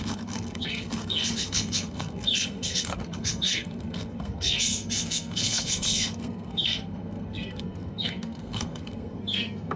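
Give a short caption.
A knife sawing through a crisp, grill-toasted sandwich on a steel plate.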